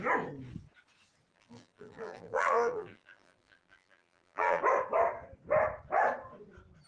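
A dog barking in short bursts: a couple of barks near the start, one longer bark about two and a half seconds in, then a quick run of five barks in the second half.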